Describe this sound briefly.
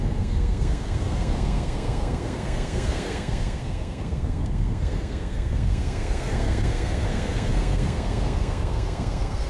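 Ocean surf washing onto a sandy beach, with heavy wind noise buffeting the microphone.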